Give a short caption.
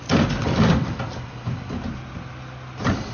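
Mack LR garbage truck with a McNeilus Curotto Can front loader working the curb: diesel engine running, air brakes hissing as it stops, and the Curotto Can's automated arm clanking and whining as it grabs and tips a cart.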